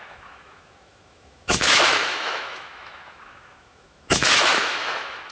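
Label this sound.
air pistol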